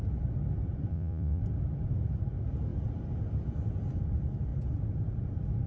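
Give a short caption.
Airbus A350-1000 cabin noise on the descent into land: a steady low rumble of the Rolls-Royce Trent XWB-97 engines and airflow, heard from a window seat behind the wing, with a faint steady hum above it.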